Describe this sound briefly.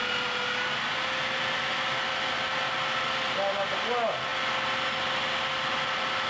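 Makeshift electric belt sander (a converted angle sander) switching on and running with a steady motor whine, its belt grinding the tarnish off a hardened steel knife blade.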